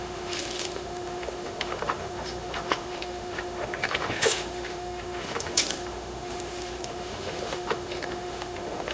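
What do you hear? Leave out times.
Close-up eating sounds of creamy fettuccine alfredo: wet chewing with many short mouth clicks, and a few hissy slurps as noodles are sucked in. A steady faint hum runs underneath.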